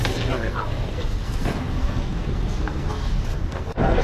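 Busy underground parking-garage ambience: a steady low rumble of vehicles with voices in the background, and light clatter as a suitcase is lifted out of a vehicle's cargo area.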